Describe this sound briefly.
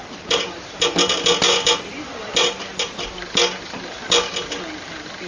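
The edge of a card scraped in short strokes over wet watercolour paint on paper, etching rock and strata texture into the wash.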